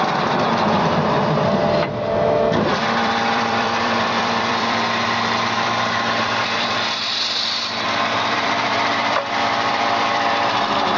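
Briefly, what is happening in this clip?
Behringer industrial metal-cutting bandsaw line running.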